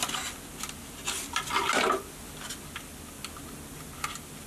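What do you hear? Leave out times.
Scattered clicks, taps and knocks of plastic and metal parts as a submersible sump pump is handled and put back together by hand.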